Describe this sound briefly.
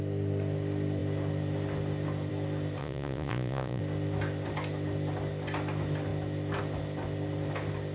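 Candy Grand'O Vita front-loading washing machine turning its drum during a wash: the drum motor starts up at the outset and runs with a steady hum, with irregular clicks and taps from the wet load tumbling inside.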